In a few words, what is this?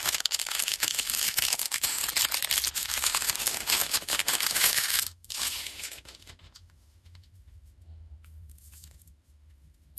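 candy wrapper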